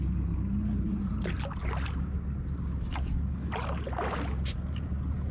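A paddle dipping into calm lake water, with irregular splashes and drips over a steady low hum.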